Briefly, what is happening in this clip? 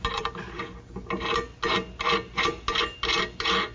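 Nuts being turned finger-tight onto bolts through a metal bracket.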